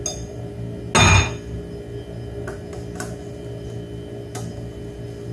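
A glass container clinks once against the rim of a glass mixing bowl about a second in, a sharp knock with a short ring. A few faint ticks follow.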